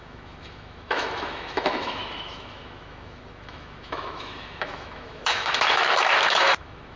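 Tennis ball struck by rackets in an indoor arena, each hit followed by a hall echo. Near the end comes a short, loud burst of crowd applause that cuts off suddenly.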